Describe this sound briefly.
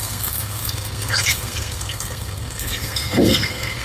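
Northern snakehead fillets sizzling faintly in a hot cast iron skillet, with a few short taps and scrapes of a spatula as the fillets are flipped.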